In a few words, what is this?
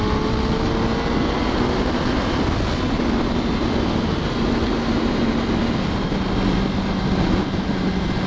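motorcycle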